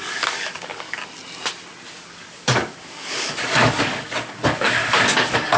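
Handling knocks and clunks: a Dyson V8 cordless stick vacuum set down on a kitchen worktop and the lid of a stainless steel kitchen bin opened. There is one sharp knock about halfway, then several clunks and clicks in the last couple of seconds.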